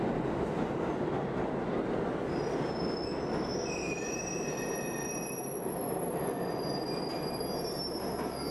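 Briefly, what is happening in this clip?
NYC subway trains running through an underground station with a steady rumble.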